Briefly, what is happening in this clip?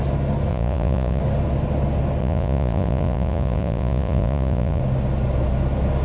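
Steady cabin drone of a Socata TB10 Tobago's four-cylinder Lycoming engine and propeller on final approach, even in pitch and level throughout.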